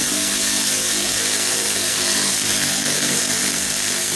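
Pneumatic air ratchet running steadily, its motor whirring under a hiss of exhaust air, as it turns out a tight wheel hub bearing mounting bolt.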